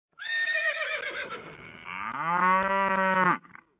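A horse whinnies with a high, wavering call, then a cow moos in one long call that rises and holds steady, starting about two seconds in.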